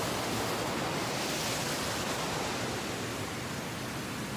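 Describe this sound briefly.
Brook water cascading over rocks.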